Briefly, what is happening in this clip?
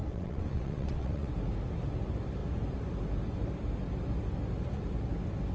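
Steady cabin noise inside an Airbus A320 airliner in flight: the rush of air along the fuselage over the low drone of the jet engines.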